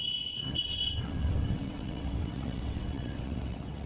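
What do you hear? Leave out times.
Vehicle horns honking in city traffic, heard from inside a moving bus over the steady rumble of its engine and the road.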